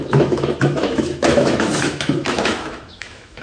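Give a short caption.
A plastic basket clattering and scraping on a tile floor as a puppy noses, chews and shoves it around.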